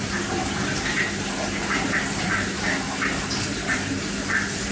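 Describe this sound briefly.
Aquarium water trickling and splashing steadily, as from a filter outflow, with many small droplet plinks and a faint steady pump hum.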